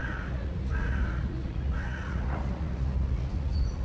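A crow cawing three times, about a second apart.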